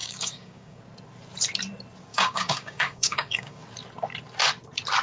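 A man drinking from a bottle, then close-up wet mouth sounds. A brief noisy patch comes near the start, followed by scattered short clicks and smacks of the lips and mouth.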